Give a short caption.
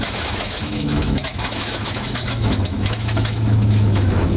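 Rally car at full stage pace on gravel, heard from inside the cabin: the engine revs climb and drop back again and again through gear changes and lifts, over a constant rattle and clatter from the gravel road surface and the car's stripped shell.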